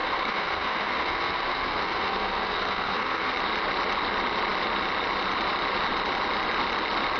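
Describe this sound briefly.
Steady, unchanging engine and cab noise inside a truck, picked up by a dashcam microphone.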